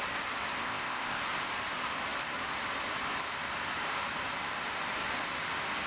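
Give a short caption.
Loud, steady machinery noise of a process plant, an even hiss-like roar with a faint steady tone underneath and no breaks.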